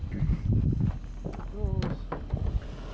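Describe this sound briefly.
Footsteps crunching on gravel as people back away from a lit fountain firework, with a brief voice sound.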